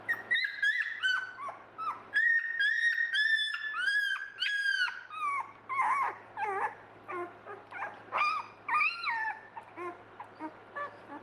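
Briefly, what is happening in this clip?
Two-week-old goldendoodle puppy crying in a quick string of high whines and yelps while a DNA cheek swab is held in its mouth.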